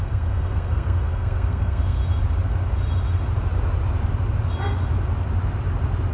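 Distant D10H (DFH21) diesel-hydraulic locomotive engine running, a steady low rumble. A few faint high squeaks come and go over it from about midway.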